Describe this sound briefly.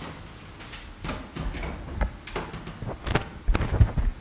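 Scattered knocks, rustles and clicks of someone settling into a chair at a desk.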